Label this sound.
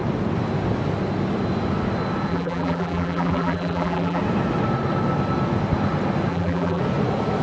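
diesel locomotive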